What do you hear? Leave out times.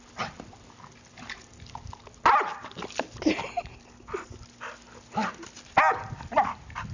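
Staffordshire Bull Terrier barking over and over in quick, irregular runs, worked up by spray from a water hose.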